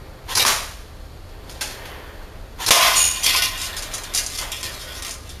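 Cyma CM.048SU electric airsoft rifle (an AKMSU replica) firing BBs: a short burst about half a second in, then a louder shot about two and a half seconds in followed by a tail of smaller clicks and rattles.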